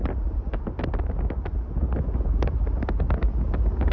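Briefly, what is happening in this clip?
Wind buffeting the microphone.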